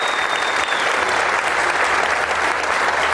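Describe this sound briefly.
Audience applauding steadily.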